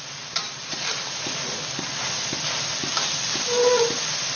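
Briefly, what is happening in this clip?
Mushrooms and vegetables sizzling loudly in a hot wok as they are stir-fried.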